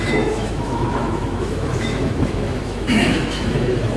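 Steady, noisy sports-hall background with faint murmuring voices of the seated spectators, and a brief louder sound about three seconds in.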